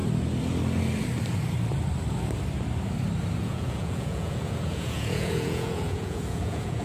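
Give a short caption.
Steady street traffic noise: motor vehicles running along the road, with a constant low rumble.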